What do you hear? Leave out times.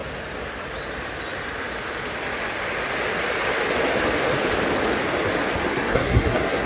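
Gauge 1 live-steam model train running past on garden track.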